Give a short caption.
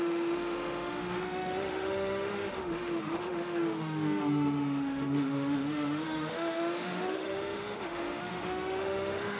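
Porsche 991.2 GT3 Cup race car's flat-six engine at high revs on full throttle, heard from inside the cockpit.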